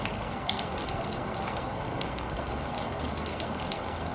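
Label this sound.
ambient noise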